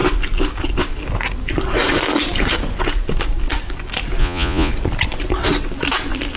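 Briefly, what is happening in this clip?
Close-miked eating sounds: a large prawn's shell cracking and crackling as it is torn apart and peeled by hand, with wet chewing and crunching. A dense run of small clicks.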